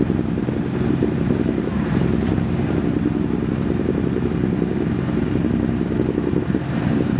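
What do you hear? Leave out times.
Boat engine running steadily at constant speed, an even low drone with a fixed pitch, heard from on board the vessel.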